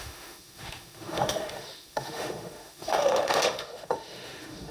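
Router table fence being handled: scraping and clattering of its metal parts against the table top. There are two bursts, the louder one about three seconds in, with a few clicks between them.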